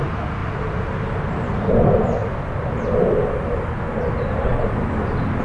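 A pigeon cooing in a few low hoots, the clearest about two and three seconds in, over a steady low rumble; a short knock near the end.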